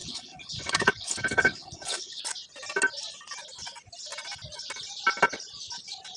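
Mason's trowel knocking and tapping red bricks into their mortar beds: several sharp, briefly ringing knocks, the loudest a pair about one and one and a half seconds in, with lighter taps and scraping between.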